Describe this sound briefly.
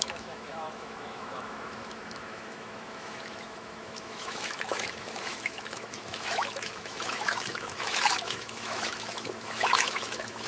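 River water lapping and trickling close by.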